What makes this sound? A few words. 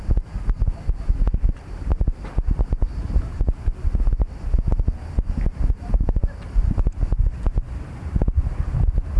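wind noise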